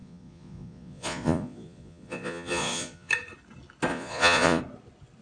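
A titanium pot lid lifted off the pot and set down on the counter, giving a few metallic clinks and scrapes with a short ring.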